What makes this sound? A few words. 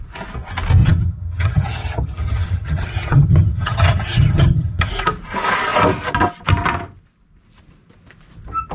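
tools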